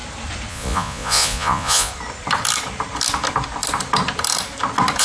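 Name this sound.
hammer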